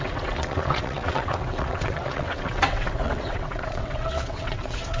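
Fish and vegetable broth simmering in a wok over a wood fire: a steady bubbling with many small pops.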